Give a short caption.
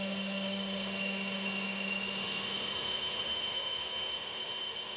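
GR-7 experimental turbojet being spun up by its twin electric starter motors under the control of its ECU. Two sharp clicks come first.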